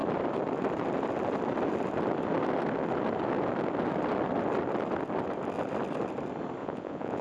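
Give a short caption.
Vehicle driving at road speed: a steady rush of wind and tyre noise with the engine running underneath, swelling and easing a few times as the speed changes.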